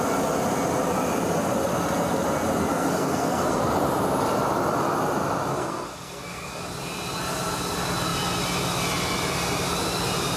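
A propane torch hisses steadily against a bronze sculpture, heating it for the patina, and cuts off about five and a half seconds in. After that a quieter, steady low hum carries on.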